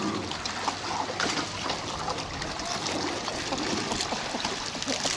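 Personal watercraft (jet ski) engine running at low speed as it pulls away from a dock, with water churning and splashing around the hull.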